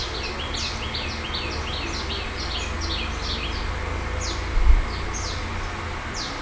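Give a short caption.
Birds chirping.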